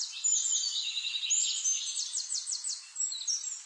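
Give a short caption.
Small birds singing.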